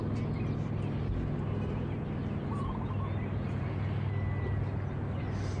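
A few short bird calls, a wavering note near the start and again about halfway and a thin whistle shortly after, over a steady low rumble of outdoor background noise.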